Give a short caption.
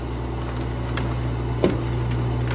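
Steady low hum of a running desktop computer, with a few sharp clicks and taps from a cable plug being handled.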